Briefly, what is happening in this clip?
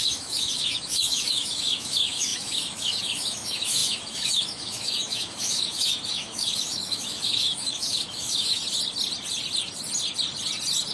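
Continuous high-pitched chirping and twittering of small birds, many quick chirps overlapping without a break.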